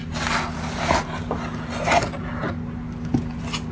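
Cardboard shipping carton being handled as a boxed item is slid out of it: a few scraping rubs of cardboard, then a short knock a little after three seconds in.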